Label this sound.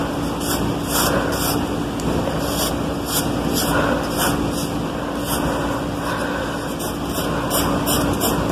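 pencil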